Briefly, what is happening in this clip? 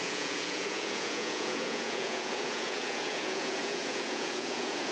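A field of street stock race cars lapping a dirt oval, their engines running hard the whole time, with pitch rising and falling as cars pass.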